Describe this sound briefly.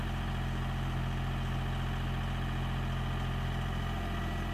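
Tractor engine running steadily.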